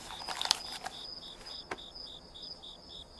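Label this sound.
cricket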